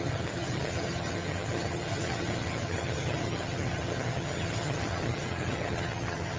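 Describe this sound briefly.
Onion-tomato gravy simmering and bubbling in a kadai over a steady, even low hum.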